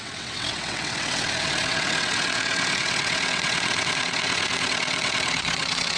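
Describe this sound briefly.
Massey Ferguson 178 4wd tractor's Perkins four-cylinder diesel running as the tractor is driven slowly.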